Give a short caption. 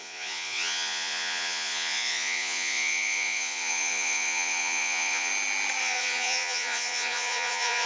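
Handheld rotary tool switched on.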